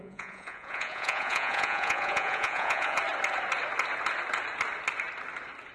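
Audience applauding, starting about half a second in as the last sung note trails off, then fading out near the end.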